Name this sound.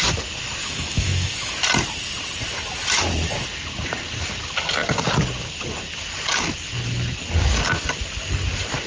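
shovel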